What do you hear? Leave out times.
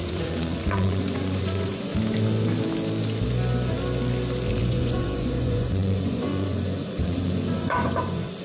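Sliced green chillies and chopped aromatics sizzling in hot oil in a nonstick wok, stirred with a wooden spatula that knocks against the pan now and then.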